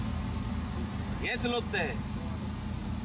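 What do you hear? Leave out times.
An engine idling with a steady low rumble, under intermittent talking voices.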